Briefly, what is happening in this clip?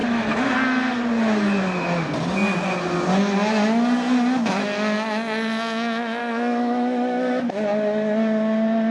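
Peugeot 208 rally car's engine revving hard under acceleration, its pitch climbing through each gear and falling sharply on lifts and downshifts, over several separate passes.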